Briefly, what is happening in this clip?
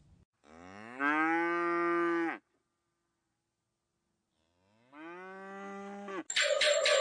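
Cattle mooing.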